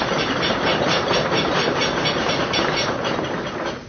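Audience clapping steadily, applause given as a vote for one answer in a quiz. It tails off slightly near the end.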